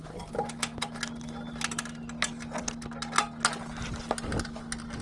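Irregular light metallic clicks and taps from gloved hands working inside a gas furnace's burner compartment, reinstalling the flame sensor and reconnecting its wire. A faint steady hum sits beneath from about half a second in.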